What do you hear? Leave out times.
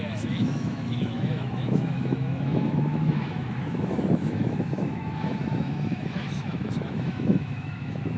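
Car engines running in a steady, continuous din, with indistinct crowd chatter over it.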